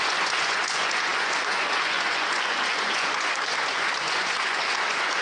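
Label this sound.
audience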